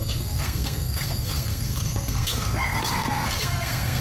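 A rooster crowing once, faintly, about three seconds in, over scattered light knocks and rustles from items being handled in a car's cargo area.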